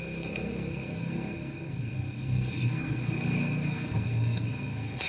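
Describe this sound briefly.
A single airgun shot fired through a chronograph.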